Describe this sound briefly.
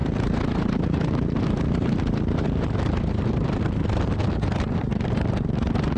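Yamaha XT660X's single-cylinder four-stroke engine running at a steady speed, its exhaust heard loud and close from a camera mounted by the exhaust.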